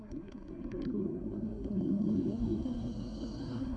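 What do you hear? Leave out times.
Underwater sound of a scuba diver's breathing: a steady low rush and gurgle of exhaled bubbles.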